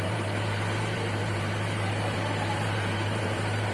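A steady low hum with a faint even hiss over it, unchanging throughout; no marker strokes stand out.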